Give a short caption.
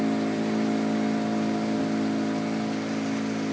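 Boat engine running steadily at a constant pitch, with an even hiss over it.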